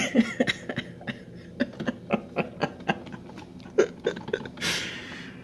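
A brief chuckle, then a run of irregular light clicks and pops, and a breathy exhale about four and a half seconds in.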